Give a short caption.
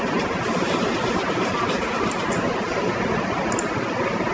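Steady, faint background hiss with no distinct events.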